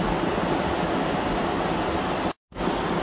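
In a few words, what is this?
floodwater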